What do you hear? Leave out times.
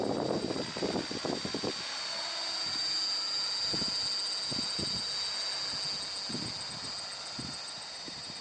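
Electric Belt-CP radio-controlled helicopter with wooden rotor blades in flight.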